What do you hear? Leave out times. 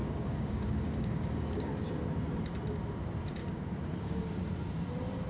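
Cabin sound of a MAN Lion's City G articulated city bus underway, its rear-mounted MAN E2876 CNG engine running under a steady low rumble mixed with road and body noise. A few brief hisses come through now and then.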